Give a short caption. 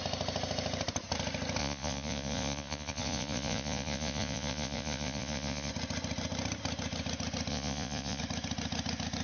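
1998 Harley-Davidson 883 Sportster's air-cooled 45-degree V-twin, carbureted and fitted with aftermarket Vance & Hines pipes, running steadily at a loud, even lope just after being started.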